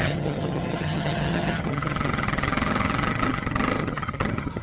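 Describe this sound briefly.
Dirt bike engine, loud.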